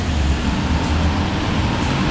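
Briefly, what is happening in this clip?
Steady low rumble of city traffic, with some wind noise on the microphone.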